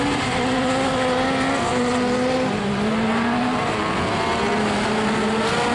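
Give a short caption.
Engines of several autocross touring cars revving hard at once, their pitches overlapping and repeatedly rising and dropping with throttle and gear changes as the pack races past.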